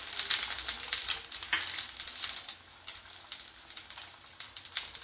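Oil sizzling and crackling around the edges of a sweet dal poli frying on a hot cast-iron dosa tawa. The quick, sharp crackles are dense at first, then thin out and fade over the last few seconds.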